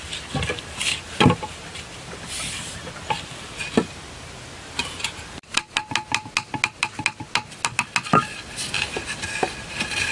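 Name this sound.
puppy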